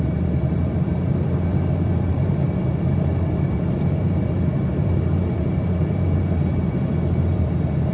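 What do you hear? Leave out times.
Steady drone of an airliner's engines and rushing air, with several high whining tones over a heavy low rumble.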